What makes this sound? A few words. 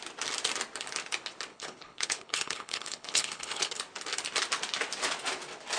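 plastic bag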